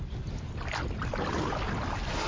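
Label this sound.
wind noise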